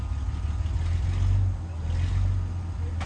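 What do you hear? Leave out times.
Low, steady rumble of the Brill 'Doodlebug' railcar working to move a coupled diesel locomotive.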